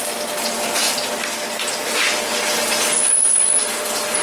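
Steady background noise of a working commercial kitchen: an even hiss with a low hum under it and a few faint clicks.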